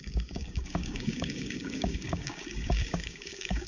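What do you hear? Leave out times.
Water moving around an underwater camera while snorkelling, with irregular muffled low thumps and scattered sharp clicks.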